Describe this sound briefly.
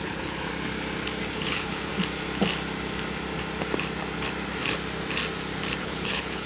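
Puppies making small whines and squeaks.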